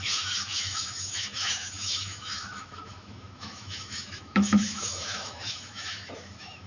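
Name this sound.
hand rubbing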